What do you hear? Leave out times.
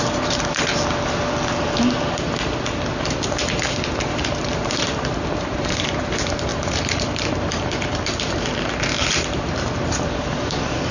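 Plastic snack wrapper crinkling and rustling as it is handled and torn open, in scattered sharp crackles. A faint steady hum runs underneath.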